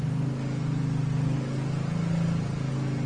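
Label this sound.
small engine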